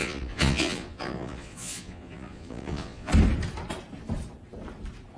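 A house's front door is shut with one loud thump a little under three and a half seconds in, with lighter knocks before it and a few clicks of the knob and latch after.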